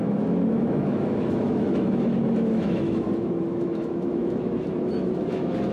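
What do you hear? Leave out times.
2016 Gillig Advantage diesel bus with a Cummins ISL9 engine idling steadily at a stop, with bursts of air hiss and a rapid high beeping.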